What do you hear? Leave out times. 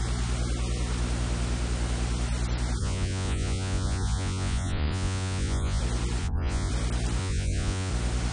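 Steady hiss with a low electrical hum underneath: the recording's own noise floor, with no distinct sound from the kitchen.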